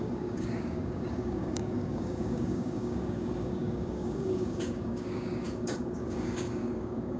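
Toyohashi streetcar running on street track, heard from inside the front of the car: a steady motor hum over the rumble of steel wheels on rail, with a few sharp clicks.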